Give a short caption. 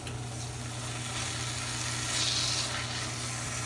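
Grated carrots frying in ghee and sugar in a wok, sizzling steadily as they are stirred and scraped around with a silicone spatula; the sizzle is the syrup from the dissolved sugar cooking off.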